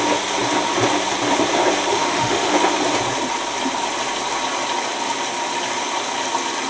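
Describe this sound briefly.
Bosch Maxx 6 (WAE24063GB) front-loading washing machine mid-wash: water rushing and sloshing in the drum.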